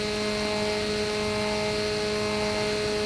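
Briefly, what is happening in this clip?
Printrbot Simple's Z-axis stepper motor running as it drives the axis 10 mm up at slow speed: a faint, steady, even-pitched whine.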